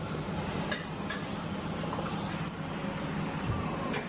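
Stir-fry sizzling in a street-stall wok: a steady frying noise, with a few sharp metal clinks of utensils against the wok and plate.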